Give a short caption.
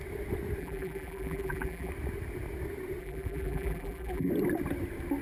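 Underwater ambience picked up by a submerged camera.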